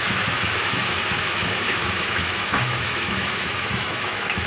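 Hot oil sizzling steadily under freshly added mustard paste and ground onion paste frying in a kadhai, an even hiss like light rain.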